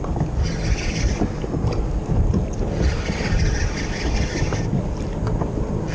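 Water noise around a kayak on a choppy sea: a steady low wash against the hull, with hissing rushes of a second or two that come back every couple of seconds, and a few small ticks.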